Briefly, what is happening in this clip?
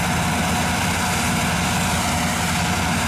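Don-1500 combine harvester running steadily while harvesting grain: a continuous engine drone with several steady higher machine tones layered over it.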